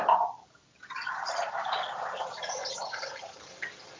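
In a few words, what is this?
water pouring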